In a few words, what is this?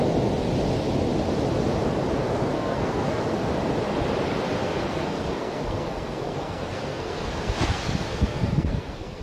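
ocean surf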